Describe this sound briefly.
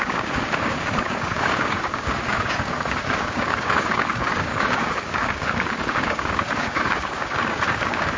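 Steady hiss of rain and rushing air at the side of a moving express train, over the low rumble of its coaches running on the track.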